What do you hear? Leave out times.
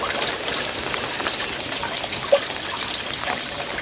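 Heavy rain falling steadily, a constant hiss scattered with sharp taps of single drops hitting close by.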